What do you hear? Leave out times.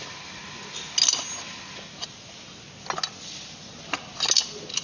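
Steel transmission parts (gears, a cover plate, bolts) clinking and rattling against one another in a metal parts tray as they are handled, in a dozen or so irregular sharp clinks over a steady low hum.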